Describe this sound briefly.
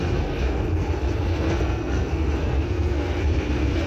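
A train running on the rails: a steady rumble of wheels and running gear.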